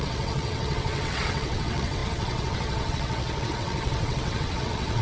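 Engine idling steadily: an even low rumble with a thin steady whine above it.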